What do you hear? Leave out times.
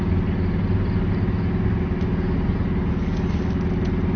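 A steady low engine-like hum runs throughout, with scattered clicks and crackles of leaves and twigs being handled as fruit clusters are picked from a branch.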